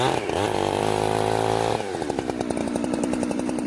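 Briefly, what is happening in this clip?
Ported two-stroke chainsaw warming up with its carburetor's high-speed jet set very rich, revved up and dropped back to idle again and again.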